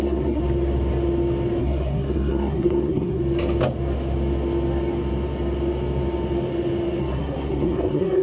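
Lift cabin machinery running through the station with a steady low rumble and a constant hum, and one sharp knock about four seconds in.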